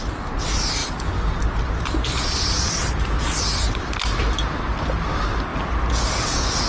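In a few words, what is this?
spray can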